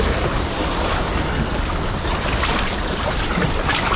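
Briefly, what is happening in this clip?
Wind buffeting the microphone as a low rumble, with water splashing and sloshing from wading steps in shallow water.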